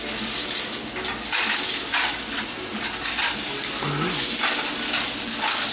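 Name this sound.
frying food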